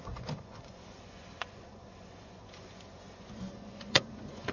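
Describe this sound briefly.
Heard from inside the cabin, a car sits quietly with a few scattered clicks.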